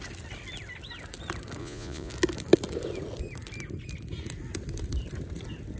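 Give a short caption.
Rice and peas boiling in water in a large metal pot, bubbling steadily, while a perforated metal skimmer stirs the rice and knocks and scrapes against the pot several times.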